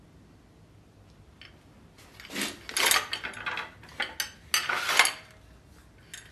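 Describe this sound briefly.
Steel sword fittings and scabbard hardware clinking and rattling as the sword in its scabbard is handled. A few separate clicks come first.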